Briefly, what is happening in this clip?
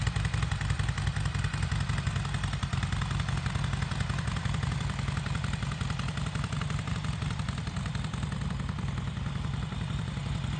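Harley-Davidson XL1200R Sportster's 1200 cc air-cooled V-twin idling steadily, a dense low pulsing exhaust note that holds even throughout.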